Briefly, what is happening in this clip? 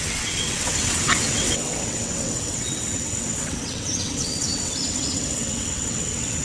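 Outdoor ambience: a steady hiss with a few short bird chirps and a thin, steady high insect drone.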